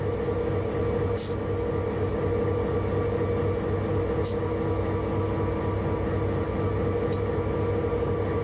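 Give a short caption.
Diesel locomotive engine running steadily as heard in the cab.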